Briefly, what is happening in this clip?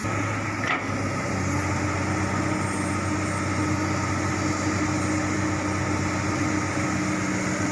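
Komatsu hydraulic excavator's diesel engine running under load.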